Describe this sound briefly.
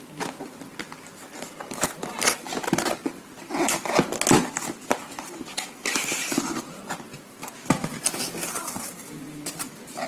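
Unboxing handling: a cardboard box being moved and opened.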